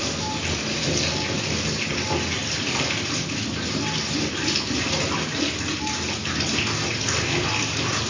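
Sparkling mineral water poured from a plastic bottle into a urinal, a steady splashing stream that stops near the end.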